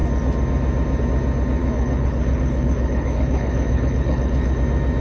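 Diesel locomotive engine idling steadily while the locomotive is turned on a turntable: a constant low rumble with a few steady higher tones over it.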